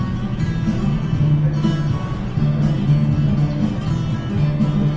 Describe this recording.
A car repair shop with open doors. And traffic passing by. Recorded using a Senheiser ME66, Edirol R-44 and Rycote suspension & windshield kit.